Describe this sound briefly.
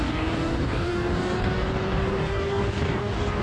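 Rotax 125cc two-stroke kart engine at racing speed, heard from on board.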